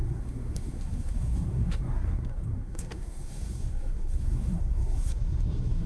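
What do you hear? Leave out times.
Steady low rumble of engine and road noise inside a moving car, with a few louder swells as other vehicles pass and occasional brief clicks.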